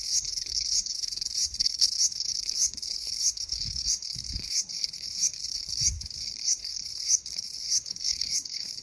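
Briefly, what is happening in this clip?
A cicada calling.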